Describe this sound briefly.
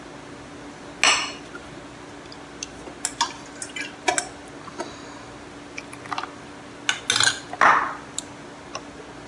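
Metal spoon stirring a thick batter in a ceramic bowl: irregular clinks and scrapes of the spoon against the bowl with soft wet mixing.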